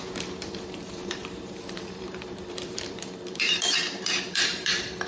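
Metal spoon scraping and tapping inside a ceramic mug to get out the last of the melted butter mixture. About three seconds in comes a quick series of clinks, after a quiet stretch with faint steady hum and a single click.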